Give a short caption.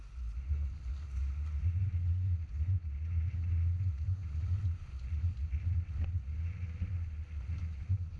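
Strong wind buffeting the microphone in a heavy low rumble, over the hiss and splash of water rushing past the hulls of a Nacra 14 catamaran sailing fast. A few sharp knocks.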